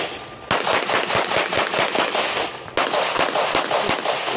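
Rapid pistol shots from a Springfield XDm in .40 S&W, fired in quick runs of about five shots a second, with a short pause about two seconds in.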